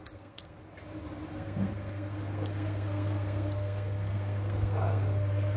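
A steady low hum that swells gradually over several seconds, with a few faint small clicks near the start.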